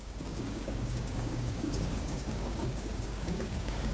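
A pigeon cooing faintly over quiet room tone.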